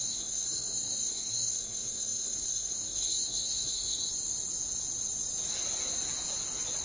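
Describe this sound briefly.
A steady high-pitched insect trill, like crickets.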